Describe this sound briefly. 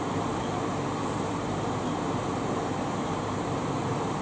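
Electric fan running steadily.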